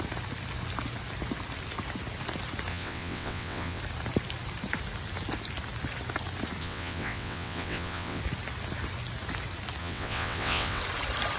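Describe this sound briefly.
Steady rain falling on a paved path and leaves, with scattered single drops ticking throughout.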